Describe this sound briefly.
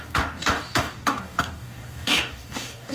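A man's fit of laughter.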